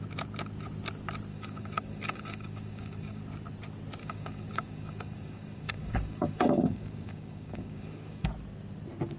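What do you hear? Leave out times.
Scattered light clicks and a few sharper knocks as a screwdriver drives a screw and a wooden-stocked rifle is handled.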